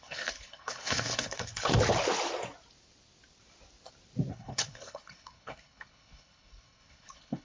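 A thrown rope slapping and splashing into shallow seawater, loudest with a heavy splash about one and a half seconds in, then quieter scattered knocks and rustles as the wet line is hauled back in.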